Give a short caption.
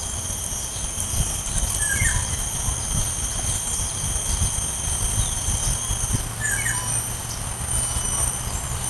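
Outdoor ambience: a steady high insect drone, low wind rumble on the microphone, and a few faint short bird chirps.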